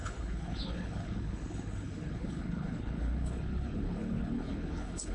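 Large scissors cutting through a sheet of leather, with a few sharp snips, two of them close together near the end, over a steady low background rumble.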